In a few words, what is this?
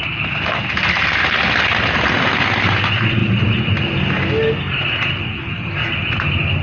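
bathing bird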